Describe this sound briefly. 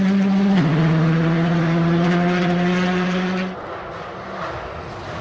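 Škoda Fabia rally car's turbocharged four-cylinder engine driven hard on a gravel stage, its revs climbing and dropping through gear changes, with gravel and tyre noise underneath.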